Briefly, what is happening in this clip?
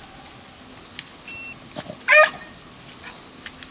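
Beagles baying while they work a rabbit's scent trail.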